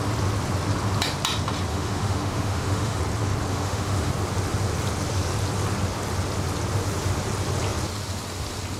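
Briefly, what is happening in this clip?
Hot oil with ginger-garlic paste and whole spices sizzling and bubbling hard in a wok, with a few sharp metal knocks of the ladle against the wok.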